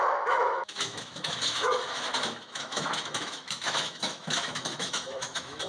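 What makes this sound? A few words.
dog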